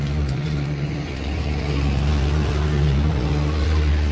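A motor vehicle's engine running with a steady low drone, and a rushing noise building over it from about a second in.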